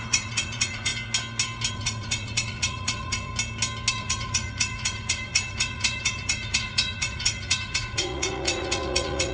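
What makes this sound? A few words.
train horn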